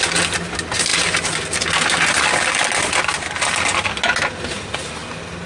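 Sheet of baking paper crinkling and rustling as it is handled and folded, with many small crackling clicks, densest in the middle and stopping about four and a half seconds in.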